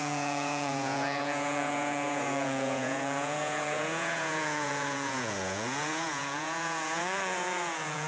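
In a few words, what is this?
chainsaw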